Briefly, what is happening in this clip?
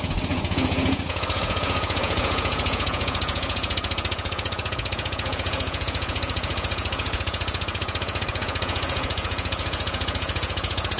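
Water-well boring rig's engine running steadily with an even beat, driving the rig's rope winch.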